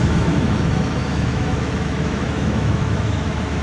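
Low, steady rumble and rustle of a crowded prayer hall as a large congregation goes down into prostration.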